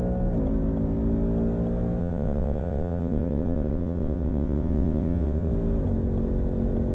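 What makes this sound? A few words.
car engine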